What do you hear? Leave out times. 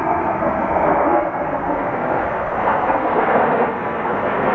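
Kawasaki T-4 jet trainers in a three-ship formation flying past, their turbofan engines making loud, dense jet noise.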